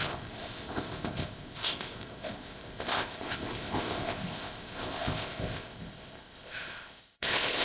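Irregular scuffs, scrapes and small crunches of shoes, knees and hands on a gritty dirt floor as a person crawls through a low gap, with clothing rustling. Near the end the sound cuts off abruptly and gives way to a steady outdoor hiss.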